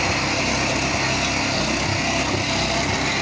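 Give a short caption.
Small air-cooled single-cylinder petrol engine of a 7 HP walk-behind power tiller running steadily while its rotary tines till grassy soil. The engine note shifts in pitch a couple of times.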